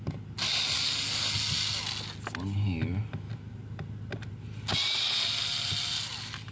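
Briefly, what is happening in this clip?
Cordless power screwdriver running in three short bursts, backing out the screws that hold a plastic HVAC blend door actuator.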